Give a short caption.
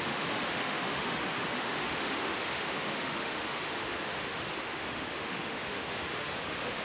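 Pacific Ocean surf breaking on a sandy beach: a steady, continuous rushing wash.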